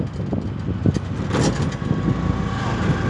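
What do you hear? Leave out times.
Road traffic and vehicle noise on a night street in heavy rain, a dense steady rush broken by many irregular clicks and knocks.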